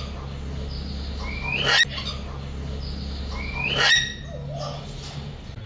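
Sulphur-crested cockatoo giving two loud, harsh calls about two seconds apart. Each call opens with a short rising whistle.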